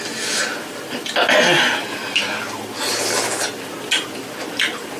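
Close-up eating sounds from a person eating seafood dipped in sauce. There is a loud breathy mouth noise about one and a half seconds in, then a short hiss and a few sharp clicks of mouth or utensil.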